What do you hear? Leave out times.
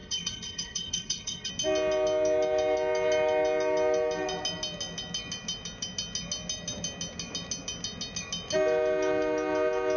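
Railroad crossing bell ringing rapidly as an approaching diesel freight locomotive sounds its air horn for the crossing in the standard long, long, short, long pattern.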